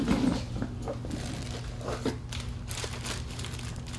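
Hand-handling noises from working on an engine: irregular short bursts of crinkling and scraping over a steady low hum.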